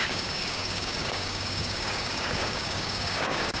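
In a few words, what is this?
insects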